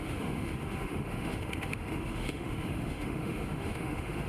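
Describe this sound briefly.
Steady wind rush and tyre and road noise on a bicycle's handlebar-mounted camera while riding along a paved road.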